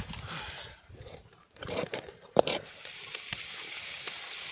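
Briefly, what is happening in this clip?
A metal kadai holding raw pork being set down and settled on a stone wood-fire stove.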